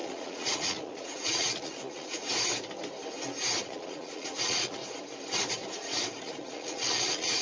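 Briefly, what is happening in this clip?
Starter motor cranking the engine over and over without it catching, with a continuous rasping grind and uneven louder pulses: the starter chewing at a worn flex plate ring gear.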